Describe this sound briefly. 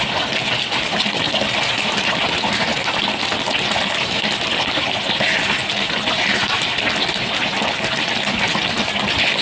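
Thick curry simmering in a stainless steel pan while a slotted spoon stirs it, with many small clicks and scrapes of the spoon against the pan.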